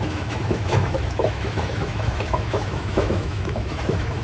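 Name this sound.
dog eating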